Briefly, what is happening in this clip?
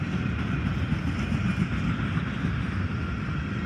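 Freight train's gondola cars rolling past at close range: a steady rumble of steel wheels on rail, with a thin high ringing tone above it.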